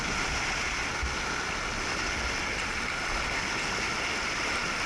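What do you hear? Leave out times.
Fast tidal water rushing and breaking as whitewater around a marker post and against a sea kayak's bow, a steady hiss.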